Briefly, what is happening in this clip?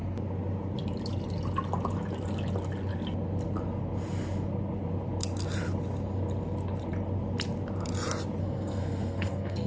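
Metal spoon clinking and scraping against a bowl, with soft eating and chewing sounds, over a steady low hum.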